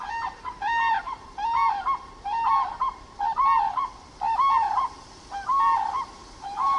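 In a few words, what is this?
crane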